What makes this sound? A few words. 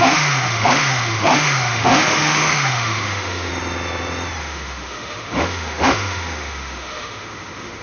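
car engine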